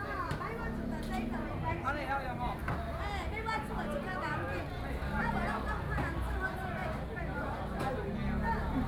Lane, Section, Sānhé Rd, New Taipei City - Traditional markets